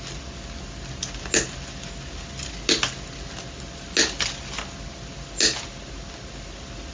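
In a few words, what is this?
cutter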